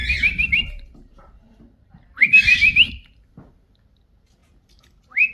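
Small pet parrot giving short, rising whistled chirps in quick runs: one run right at the start, another about two and a half seconds in, and a single note near the end.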